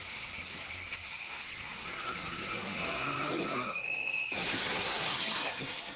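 Motorcycle engine running at highway speed, its pitch rising as it accelerates, then a brief high tyre squeal about three and a half seconds in, followed at once by a sudden loud harsh rush of noise for about two seconds that cuts off abruptly into silence.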